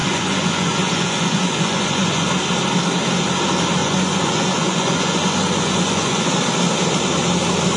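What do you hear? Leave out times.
Kubota combine harvester's diesel engine and machinery running steadily as it cuts standing maize, a constant low hum under an even mechanical noise.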